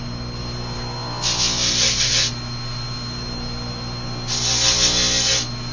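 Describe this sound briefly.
A small electric motor switches on with a click and runs with a steady hum.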